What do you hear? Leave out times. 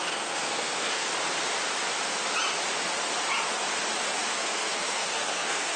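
The steady rush of a flood-swollen, muddy river running in rapids.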